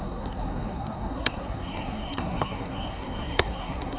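Steady rain hiss with scattered drops tapping on the wooden playground tunnel, three louder drips falling about a second apart.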